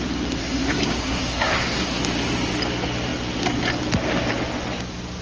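Hiss and low hum of an old film soundtrack, with scattered crackles and clicks through the middle; the noise drops a little about five seconds in.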